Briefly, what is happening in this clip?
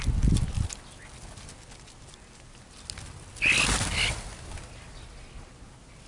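A small flock of dark birds at a seed spot.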